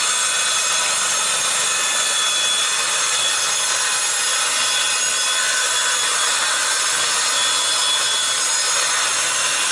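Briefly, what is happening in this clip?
Circular saw cutting a long, straight cut through a sheet of plywood, running steadily and loud.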